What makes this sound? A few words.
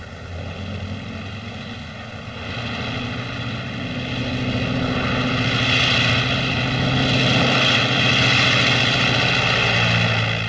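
engine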